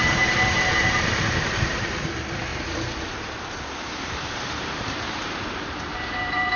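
Dutch level-crossing warning bells ringing, then fading out about half a second in as the barriers lift, leaving a quieter stretch of road and outdoor noise. Near the end, another crossing's bells start ringing in a quick pulsing rhythm as its warning begins.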